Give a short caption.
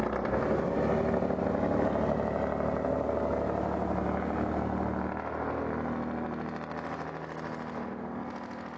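Tug's engine running steadily as the boat breaks through river ice.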